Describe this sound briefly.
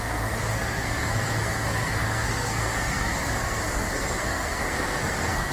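Steady wind noise during a snowstorm: an even rush of wind with wind buffeting the microphone, over a steady low hum.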